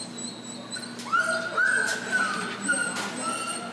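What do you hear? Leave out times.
A dog whining.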